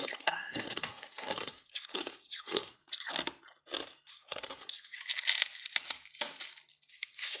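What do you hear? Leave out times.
Close-up crunching of frozen pink-tinted ice being bitten and chewed: many sharp cracks and crunches as pieces break between the teeth.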